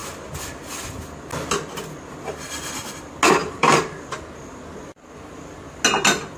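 A spatula stirring and scraping dry vermicelli in a nonstick pan, with two loud knocks against the pan a little past halfway. Near the end, two clanks as an empty kadai is handled on the stove.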